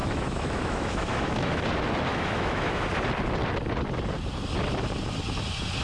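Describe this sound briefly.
Steady wind rush on the microphone of a camera riding on a road bicycle at speed.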